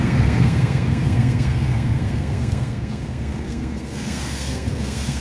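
Low engine and road rumble heard inside a car's cabin while it drives slowly, easing off about two and a half seconds in as the car comes to a stop.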